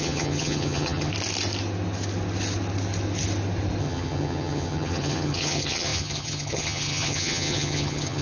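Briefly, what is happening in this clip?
Rustling and crinkling noises with scattered clicks, over a steady low hum.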